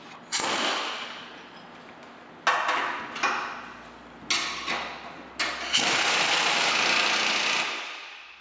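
Pneumatic air wrench run in short bursts, then one longer run of about two seconds, each dying away as the trigger is let go, as it snugs down the bolts holding a snow plow blade to its frame.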